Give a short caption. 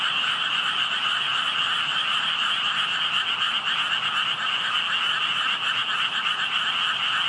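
A chorus of many frogs calling at once from a pond: a dense, unbroken, fairly loud wall of calls with a high, steady pitch.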